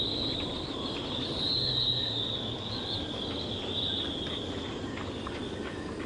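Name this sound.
rotary tool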